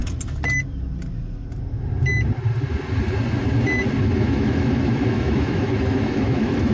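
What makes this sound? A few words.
car engine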